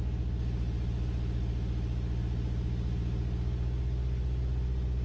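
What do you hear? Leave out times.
Engine and propeller of a light single-engine aircraft heard from inside the cockpit, running steadily on final approach.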